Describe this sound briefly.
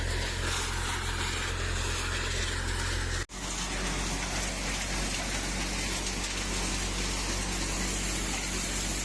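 Tractor-driven four-fan chaff cutter machine running steadily, with a loud, even engine hum.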